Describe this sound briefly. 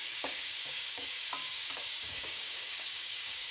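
Food sizzling as it fries in a nonstick frying pan, stirred with a wooden spatula that clicks and knocks against the pan now and then.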